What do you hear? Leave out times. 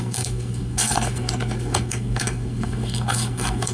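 Trading cards and clear hard plastic card holders being handled, a card being fitted into its case: scattered light clicks, taps and scrapes over a steady low hum.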